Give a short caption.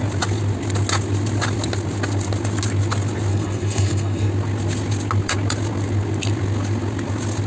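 Plastic spoon stirring and mashing a soft potato fritter mixture in a stainless steel bowl: soft wet patter with scattered light clicks of the spoon against the bowl.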